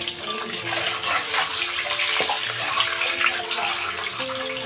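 Peeled boiled eggs frying in hot oil in a steel kadhai: a dense crackling sizzle, busiest in the middle.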